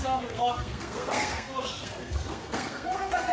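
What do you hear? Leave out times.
Squash balls striking court walls and floor, sharp knocks scattered irregularly, over steady chatter of spectators' voices in a large hall.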